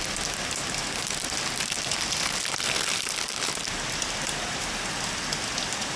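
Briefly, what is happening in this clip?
Cellophane wrapper crinkling as a pack of mosquito coils is unwrapped and the coils pulled apart, over steady rain.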